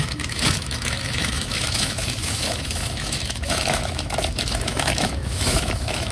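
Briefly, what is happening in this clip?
Plastic bag and wrapping crinkling and rustling as a motorcycle exhaust canister is handled and pulled out of it, with irregular crackles throughout.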